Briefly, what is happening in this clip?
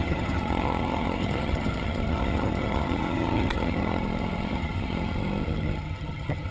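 Off-road vehicle engine running as it is ridden along a trail, its pitch rising and falling as the throttle opens and closes.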